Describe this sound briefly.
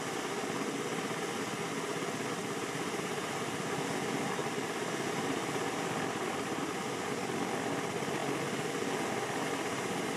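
Medical helicopter running on the helipad, its turbine engines whining and rotor turning steadily ahead of lift-off.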